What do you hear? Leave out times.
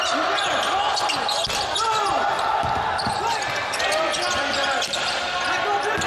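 Live basketball game sound in a large hall: the ball bouncing on the hardwood court amid voices calling out on and around the court.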